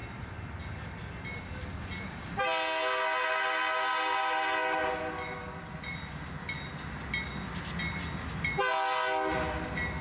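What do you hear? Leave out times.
Locomotive air horn sounding a long blast, a short blast.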